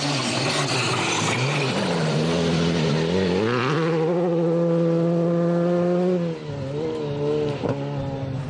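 Rally car on a gravel stage at full throttle. The engine note falls and climbs, then holds a steady high pitch for about two seconds before the driver lifts off, with a single sharp crack near the end.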